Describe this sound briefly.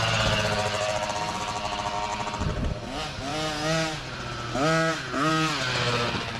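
Mini dirt bike engines revving up and down as riders work the throttle through a race section, several times over.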